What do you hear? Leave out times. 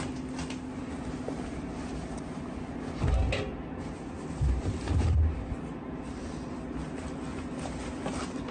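Clunks and knocks of a Miele W5877 washing machine being opened and shut.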